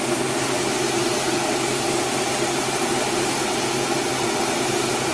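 Chopped garlic frying in oil in a small pan, a steady sizzle as it comes close to browning, over a steady low hum.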